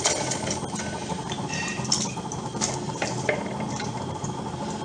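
Freshly washed, wet vegetable pieces tipped from a bowl into a small metal uruli, landing with scattered light clatters and the drip of water.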